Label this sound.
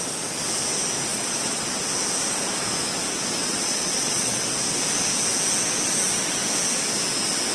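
wind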